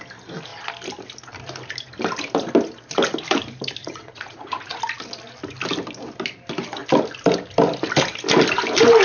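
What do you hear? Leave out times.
Baby splashing, slapping the bath water with her hands in a small plastic baby tub.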